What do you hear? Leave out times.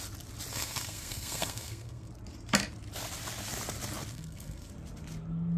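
Plastic bubble wrap being handled and pulled off a boxed tin, crinkling and crackling.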